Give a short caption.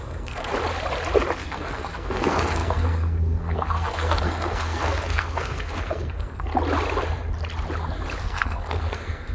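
Splashing and sloshing in shallow water as a hooked bass thrashes at the surface, with wind rumbling on the microphone.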